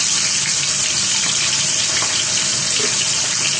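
A whole Zubaidi (silver pomfret) shallow-frying in hot oil in a frying pan: a steady sizzling hiss with small scattered crackles and pops.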